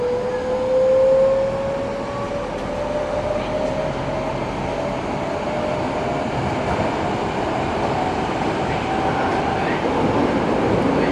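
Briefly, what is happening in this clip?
Eidan 03 series subway car's VVVF inverter and traction motors whining, several tones rising together in pitch as the train accelerates, with wheel and running noise building beneath them.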